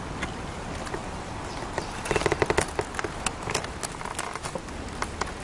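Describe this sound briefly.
Buff-tailed bumblebees at their ground-nest entrance.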